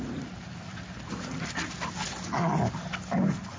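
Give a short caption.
Puppies wrestling and chasing in play, with several short dog noises.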